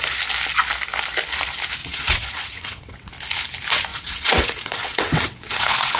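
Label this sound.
bubble wrap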